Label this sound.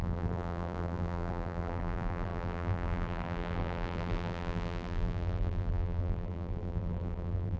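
ocean waves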